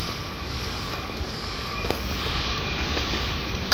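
Steady low rumble of rolling over the concrete floor of an underground car park, with one short click about two seconds in.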